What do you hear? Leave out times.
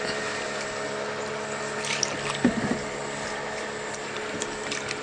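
Boat motor running steadily at low level.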